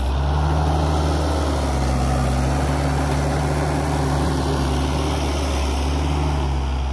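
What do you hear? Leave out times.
Pel-Job mini excavator's diesel engine running steadily while it digs mud out of a pond edge.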